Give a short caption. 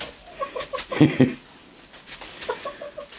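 Hens clucking softly.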